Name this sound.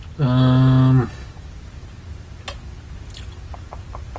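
human voice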